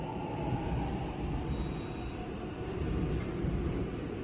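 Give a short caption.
Steady low rumble of a Seoul Subway Line 7 electric train moving away through the tunnel after leaving the station.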